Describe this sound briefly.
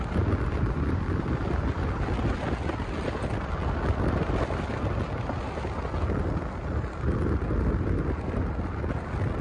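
Car driving.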